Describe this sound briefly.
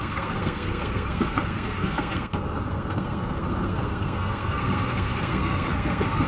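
Diesel track-maintenance train, a Plasser & Theurer TG 80-4 motor car hauling a flatcar with an excavator on it, rolling slowly along the rails with its engine running.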